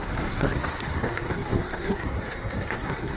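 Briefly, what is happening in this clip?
Mountain bike rolling along a dirt forest track: tyre rumble over the ground and wind buffeting the microphone, with scattered small clicks and rattles.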